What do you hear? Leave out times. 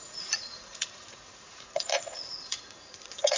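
Scattered sharp clicks and clinks.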